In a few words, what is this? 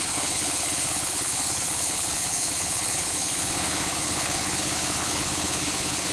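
band saw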